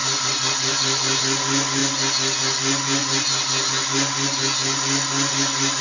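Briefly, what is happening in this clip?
Small 150-watt motor of a budget mini wood lathe running steadily with a hum and whine, while a hand chisel cuts a spinning wooden spindle with a steady scraping hiss.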